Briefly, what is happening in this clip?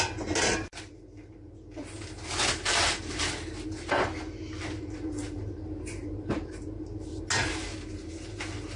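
Stainless steel colander, spoon and pot handled over boiled bone broth.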